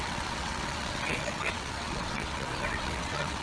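Steady low rumble of idling vehicle engines, with faint voices in the background.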